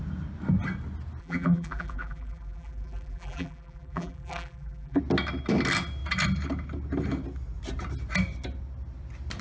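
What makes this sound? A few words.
ratchet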